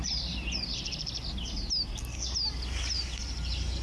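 Small birds chirping and singing: a run of short, curving, falling chirps, with a quick trill about a second in, over a low steady rumble.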